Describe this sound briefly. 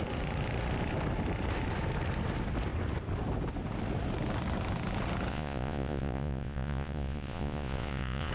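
Go-kart engine running at racing speed, heard onboard, its pitch rising and falling through the corners. Wind buffets the microphone throughout.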